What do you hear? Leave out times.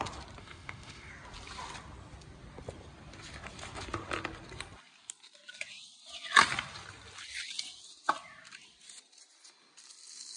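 Cardboard packaging being handled: rustling, sliding and scraping of the box insert and leaflet, with a few sharp knocks.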